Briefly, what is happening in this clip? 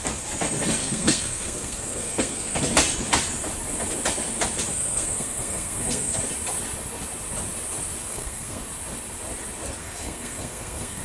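Passenger train running on the rails: a low rumble with wheels clacking over rail joints.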